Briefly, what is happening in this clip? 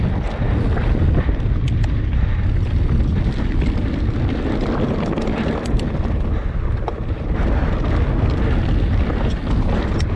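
Wind buffeting the camera microphone as a mountain bike rolls fast down a loose, rocky track, with tyres crunching over stones and scattered sharp clicks and rattles from the bike.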